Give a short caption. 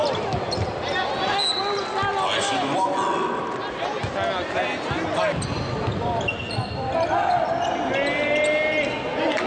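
Live basketball game sound in a large gym: crowd and player voices calling out, with a basketball bouncing on the hardwood court.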